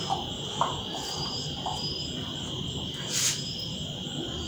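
Crickets trilling steadily in the background, a high continuous tone with a faint pulsing overlay, with a few faint short sounds and a brief burst of noise a little over three seconds in.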